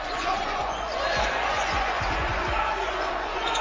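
A basketball being dribbled on a hardwood court during live play, its bounces coming as short low thuds several times a second, heard against the echoing background noise of a large gym.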